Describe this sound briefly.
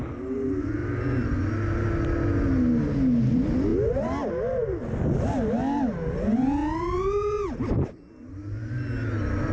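FPV drone's brushless motors and propellers whining, the pitch sweeping up and down rapidly with the throttle.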